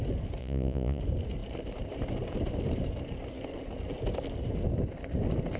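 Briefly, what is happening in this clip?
Wind buffeting a chest-mounted action camera's microphone as a Yeti mountain bike rolls downhill over a rocky gravel trail, with tyre crunch and short knocks and rattles from the bike.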